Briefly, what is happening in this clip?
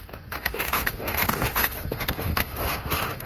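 Quad roller skate wheels rolling over rough asphalt: a rapid, irregular clatter of small clicks and crackles.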